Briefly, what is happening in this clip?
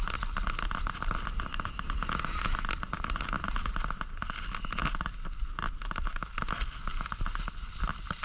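Mountain bike ridden fast over a rough cross-country trail: a dense, continuous crackle of small knocks and rattles over a steady low rumble.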